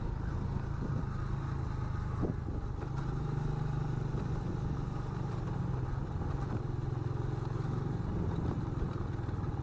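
Motorcycle engine running steadily, its note holding at a low, even pitch.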